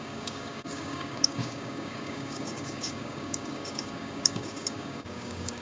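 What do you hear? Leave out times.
Small knife cutting tiny pieces of food on a miniature cutting board: faint scraping and scattered light taps.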